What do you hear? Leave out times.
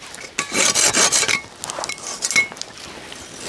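Hand saw cutting through conifer branches, in several bouts of quick back-and-forth strokes with short pauses between them, as branches are cleared to open a path.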